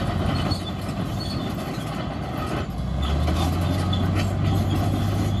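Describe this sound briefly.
Crawler bulldozer working: its diesel engine drones steadily, its note shifting a few times as the load changes, over continuous squealing and clattering from the steel tracks.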